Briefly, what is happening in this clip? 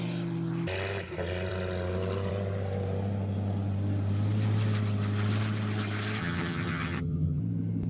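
Hino Dakar rally truck's diesel engine running hard as the truck drives past, its pitch dropping and climbing again with gear changes and throttle. Tyre and wind hiss run under the engine.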